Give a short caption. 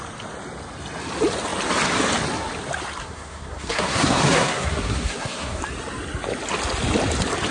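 Small waves breaking and washing up a sandy shore.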